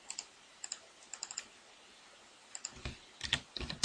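Computer keyboard keys and mouse clicks: a few soft clicks in the first second and a half, then a quick cluster of louder key taps and clicks in the last second and a half, as dimension text is typed in.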